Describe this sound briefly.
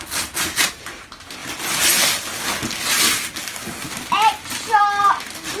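Gift-wrapping paper being torn and crumpled by hand in a series of rustling rips.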